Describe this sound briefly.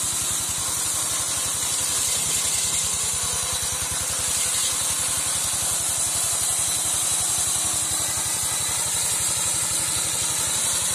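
Engine of a walk-behind two-wheel tractor running steadily under load as its mower attachment slashes through undergrowth.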